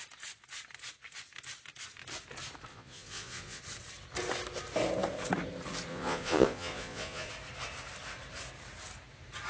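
A few quick squirts from a hand spray bottle, then a stiff-bristled plastic scrub brush scrubbing back and forth on bare sandblasted steel, working a wet degreaser cleaner into the frame. The scrubbing strokes come thicker and fuller from about halfway in.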